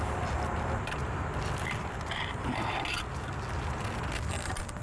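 Hot-stick tools clicking and clinking against the preformed rods of a splice shunt on an overhead conductor: a few sharp clicks, the loudest about two seconds in, over a steady low rumble.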